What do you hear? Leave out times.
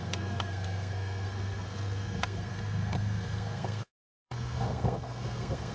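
A steady low engine hum that shifts a little in pitch, with a few faint clicks.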